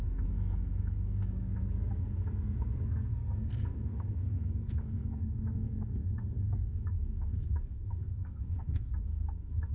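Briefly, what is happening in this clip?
2013 Scania R440 truck's straight-six diesel running under way, a steady low rumble heard inside the cab.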